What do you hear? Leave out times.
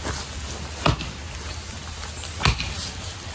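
Hults Bruk 24-inch bushcraft axe chopping into a green privet sapling.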